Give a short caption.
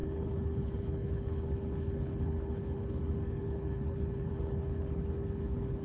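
Airbus A319 jet engines and airflow heard from inside the passenger cabin: a loud, steady drone with a constant whine, not rising or falling.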